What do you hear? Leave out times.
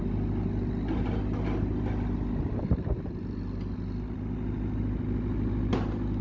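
Backhoe loader's diesel engine running steadily as its arm works on a fallen tree, with a few sharp knocks.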